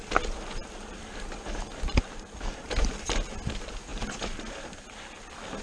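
Mountain bike clattering and knocking over rough rock and dirt trail: irregular sharp knocks from the frame and components as the wheels hit bumps, over a low rumble of wind on the microphone.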